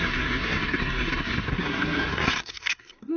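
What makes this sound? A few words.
wind noise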